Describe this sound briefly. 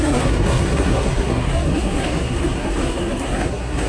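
New York subway train of R160-series cars running past on elevated steel track.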